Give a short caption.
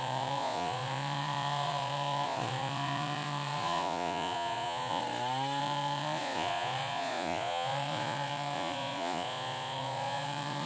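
Large two-stroke chainsaw felling a mindri tree.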